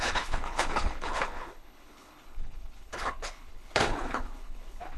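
Hands handling an unboxed USB-C to Ethernet adapter and its coiled cable in a plastic packaging tray: rubbing, scraping and small clicks and knocks as the adapter is lifted out and set down, with a short lull about one and a half seconds in.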